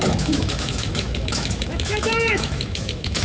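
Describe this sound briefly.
Airsoft rifles firing.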